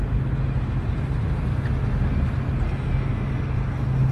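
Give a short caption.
Steady low rumble and drone of a Union Pacific container freight train moving along the tracks.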